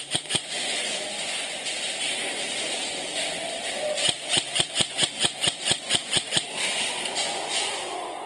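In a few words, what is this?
airsoft gun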